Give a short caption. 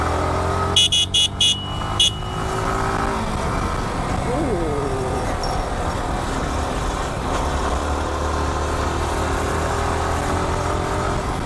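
Sport motorcycle engine running under way with wind rush on the microphone, its pitch rising and falling as the bike accelerates past a car.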